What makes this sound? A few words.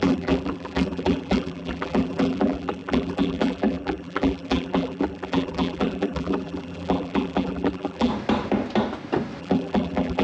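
hammer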